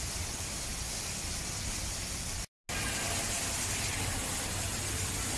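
Steady background hiss of ambient noise, broken by a moment of total silence about two and a half seconds in, after which the hiss comes back slightly louder and brighter for about a second.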